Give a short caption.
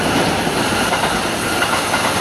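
JR East Joban Line electric commuter train running past.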